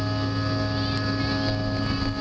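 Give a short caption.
Cabin noise of a CRJ200 regional jet climbing after takeoff: a steady rush of air and engine noise from its rear-mounted GE CF34 turbofans, with a low drone and several steady high whining tones.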